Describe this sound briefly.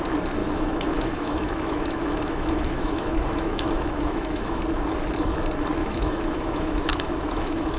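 Mountain bike rolling along a paved street.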